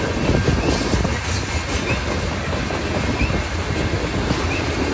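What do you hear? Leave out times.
Freight train rolling past at close range: a steady low rumble with wheels clattering over the rail joints, and a few brief high wheel squeals.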